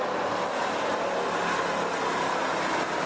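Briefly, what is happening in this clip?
Street stock race cars' engines running hard around a dirt oval, a loud continuous engine din whose pitch rises and falls as cars pass and back off for the turns.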